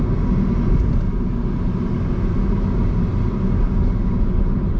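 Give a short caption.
Steady low rumble of road and engine noise inside the cabin of a moving Mazda Axela hatchback.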